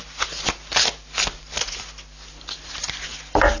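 Tarot cards being shuffled by hand: a string of irregular soft flicks and taps.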